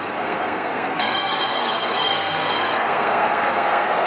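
Bell rung to signal the last lap of a mile race: a high, steady ringing that starts about a second in and stops about two seconds later, over a steady crowd noise.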